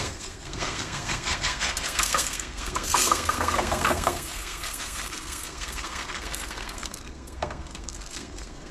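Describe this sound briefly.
A cloth sack is handled and shaken, and dry grain patters and rattles from it into a metal pot.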